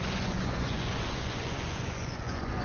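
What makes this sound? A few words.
wind noise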